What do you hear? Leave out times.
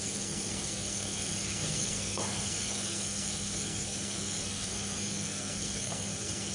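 Tomatoes, onion and garlic frying in oil in a frying pan, a steady sizzle, while a wooden spatula stirs them.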